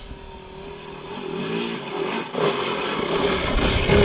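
Dirt bike engine running, getting louder over the last second or so.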